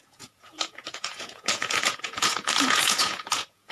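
Clear plastic cover and paper keepsakes being handled, a run of irregular crinkling rustles and clicks, loudest through the middle.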